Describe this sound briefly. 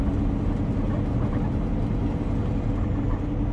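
Semi truck's diesel engine and road noise heard inside the cab while cruising on the highway: a steady low drone.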